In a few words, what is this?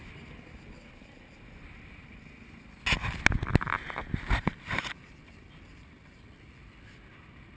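boat at sea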